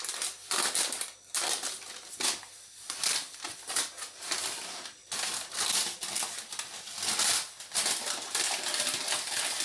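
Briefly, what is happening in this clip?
Sheets of baking paper rustling and crinkling in quick, irregular bursts as they are handled and pressed down into a tart mould around shortcrust pastry.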